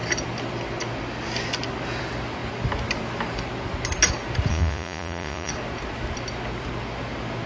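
Light scattered metal clicks and taps as the ring gear and carrier are handled and seated in a Dana 30 differential housing, with a dull bump about halfway through. A steady low hum runs underneath.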